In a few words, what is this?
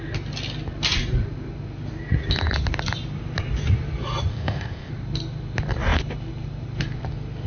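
cookie scoop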